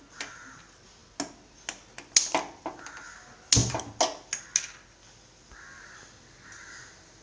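A quick run of sharp clinks and knocks, like kitchen utensils or a metal spoon striking a pot or dish. Two short, softer sounds follow near the end.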